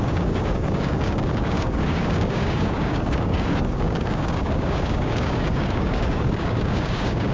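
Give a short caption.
Steady, loud wind rush over the microphone of a Zero electric motorcycle riding at about 70 mph on the highway. The motorcycle is electric, so there is no engine note under the wind and road noise.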